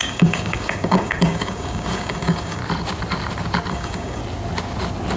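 Small hex key clicking and scraping in a button head screw as the screw is turned down through an acrylic piece into a 3D-printed plastic dust boot. A run of light clicks in the first second and a half, then only faint handling ticks.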